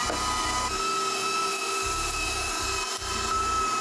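KitchenAid stand mixer motor driving a meat grinder attachment as it grinds cold diced pork shoulder and bacon: a steady high motor whine over a grinding noise.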